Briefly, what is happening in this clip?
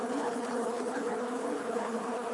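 Many honeybees buzzing at a hive entrance.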